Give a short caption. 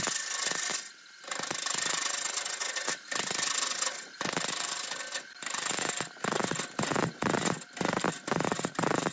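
Turning gouge cutting into an epoxy resin and bamboo blank spinning on a wood lathe: a rough, continuous scraping chatter as the tool peels off shavings.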